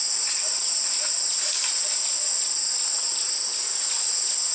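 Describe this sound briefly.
Steady high-pitched chorus of insects, with a few sharp ticks over it.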